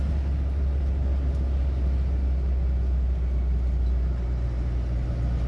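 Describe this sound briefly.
Engine and road noise heard from inside a moving vehicle's cab: a steady low drone.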